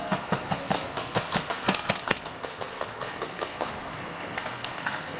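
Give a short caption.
Airsoft guns firing.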